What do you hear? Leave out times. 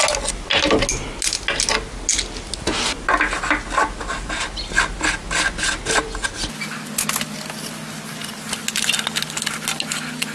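A metal engine valve cover being handled and lowered onto the cylinder head.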